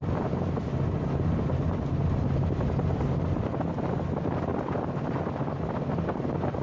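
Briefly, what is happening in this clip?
Strong wind buffeting the microphone.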